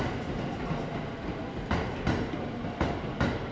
Chome Kanda Surugadai, Chiyoda-ku, Tōkyō-to, Japonia - Ochanomizu Station
One of Tokyo's busy railway stations, also one of the most wonderful views in the city. Recorded witz Zoom H2n